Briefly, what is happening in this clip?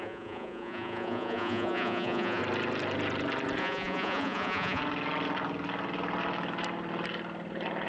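Yak-50 aerobatic plane's nine-cylinder M-14P radial engine and propeller running overhead, pitch and loudness shifting as it manoeuvres.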